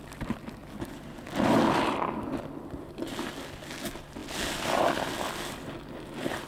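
A wet, soapy sponge soaked with cleaner, baking soda and detergent being squeezed by hand: two long squelching squeezes, about one and four seconds in, with small crackles of foam between them.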